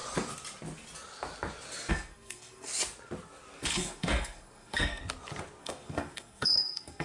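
Handling clatter: clothes hangers knocking and scraping on a closet rod, clothes rustling, and footsteps on a hardwood floor. A brief high squeak comes twice about six and a half seconds in.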